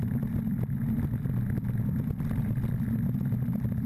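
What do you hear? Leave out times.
Continuous loud low rumble of travel noise, wind and road roar on a moving camera, steady with no change in pitch or level.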